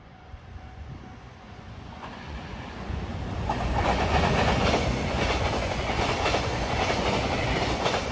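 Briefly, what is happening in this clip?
Container freight train hauled by an EF510 electric locomotive passing close by.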